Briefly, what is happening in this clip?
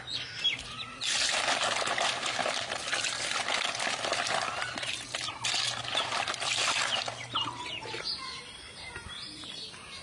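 Live fish thrashing in a wicker basket.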